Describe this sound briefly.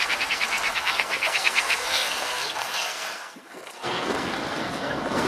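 Outdoor nature ambience.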